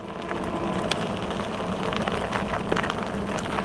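E-bike riding over a gravel dirt road: steady tyre noise and wind on the helmet camera's microphone, with a faint steady hum underneath and a few small clicks.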